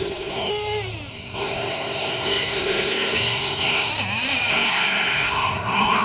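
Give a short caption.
Traxxas T-Maxx RC monster truck's nitro engine revving high and unloaded while the truck lies flipped on its side.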